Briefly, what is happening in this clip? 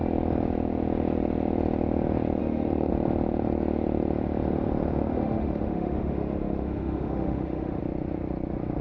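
SSR 125cc pit bike's single-cylinder four-stroke engine running while being ridden.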